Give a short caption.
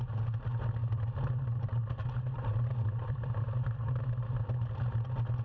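Ice yacht sailing at speed: its runners rumbling steadily over the ice with a constant low hum, and wind rushing past.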